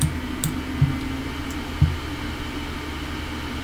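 A few faint, sharp clicks of a computer mouse, about five in the first two seconds, each with a soft thump, over a steady low room hum.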